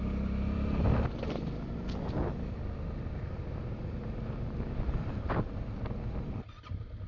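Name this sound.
motorcycle engine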